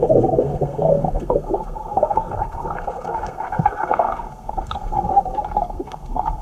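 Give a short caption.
Muffled underwater sound picked up by a camera below the surface.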